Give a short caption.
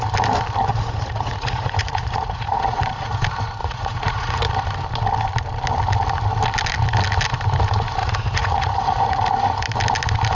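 Mountain bike ridden down a rocky, loose-stone singletrack, heard from a camera on the bike: tyres crunching over stones and the frame rattling over bumps, with a steady whirring buzz and a low rumble underneath.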